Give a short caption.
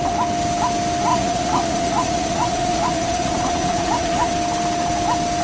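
White-breasted waterhen (kareo) call.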